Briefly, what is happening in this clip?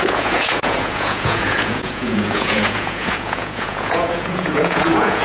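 Indistinct background voices, with scattered sharp clicks and knocks.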